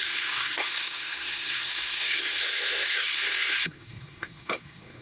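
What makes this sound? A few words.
cooking pot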